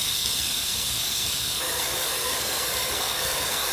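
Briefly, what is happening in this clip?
Loud, steady wall of harsh, distorted noise with a high whine through it, part of a noise-style album track.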